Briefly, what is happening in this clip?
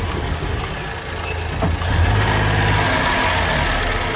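Honda Acty kei truck's small three-cylinder engine idling.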